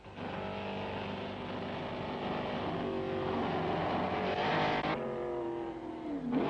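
BRM V16 racing car's supercharged 1.5-litre sixteen-cylinder engine running hard under way. Its pitch shifts a few times, then drops and climbs again about six and a half seconds in.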